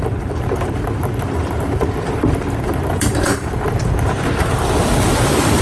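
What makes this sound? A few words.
rain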